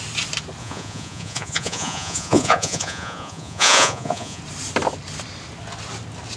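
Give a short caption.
Scattered clicks and clunks of metal parts and tools being handled in an open rear differential.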